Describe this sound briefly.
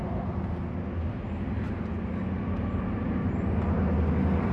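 Steady low mechanical hum of an engine or motor running, over outdoor background noise.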